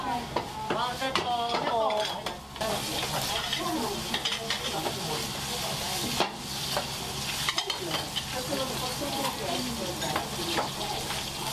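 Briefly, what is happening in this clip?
Food sizzling in a hot frying pan while it is stirred and tossed, with many quick, irregular clicks of utensils and pan metal over a steady hiss.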